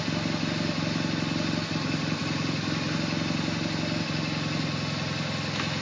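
BMW GS boxer-twin motorcycle engine idling steadily, then switched off near the end, dying away within a fraction of a second.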